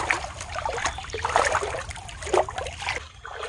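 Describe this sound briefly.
Legs wading through a shallow muddy stream.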